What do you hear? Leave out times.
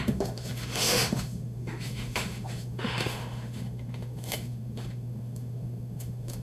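A paper sticker being peeled off its backing sheet and handled.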